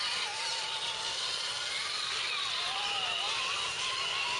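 Electric motors and gear drives of several RC scale crawler trucks whining, the pitch rising and falling with throttle as they drive through a muddy water crossing.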